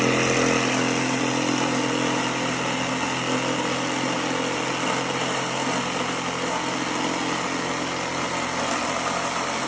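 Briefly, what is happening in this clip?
Electric jigsaw running steadily as its blade cuts through a plywood panel along a marked line.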